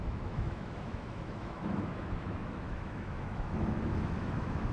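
Wind buffeting the microphone over a steady low rumble, with no clear single event.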